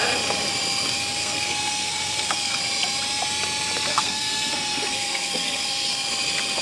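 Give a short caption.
Torqeedo Ultralight 403 electric outboard on a kayak running with a steady whine that wavers slightly in pitch.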